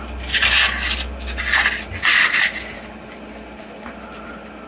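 A square sheet of origami paper being folded in half and the crease rubbed flat by hand: three short papery swishes in the first three seconds, then near silence.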